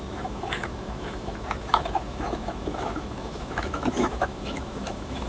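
Wire balloon whisk mixing melted chocolate into whipped egg and sugar batter in a glass bowl: faint, irregular light clicks and soft wet sounds as the wires work through the batter and touch the glass.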